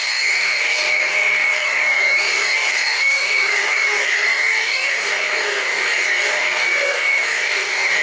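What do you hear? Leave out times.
Numatic Henry Quick HEN70 cordless stick vacuum running below full power, its motorised brush head pushed back and forth over carpet. A steady motor whine and rush of suction that swells and eases gently with the strokes.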